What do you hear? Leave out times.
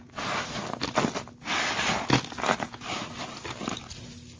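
Dry dirt, lint, confetti and small gems being dropped and crumbled onto a debris pile: irregular rustling and crunching with sharp clicks.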